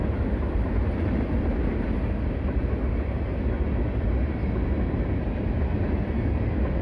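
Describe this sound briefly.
Norfolk Southern manifest freight train rolling past, a string of tank cars and boxcars behind the locomotive, with a steady rumble of wheels on the track.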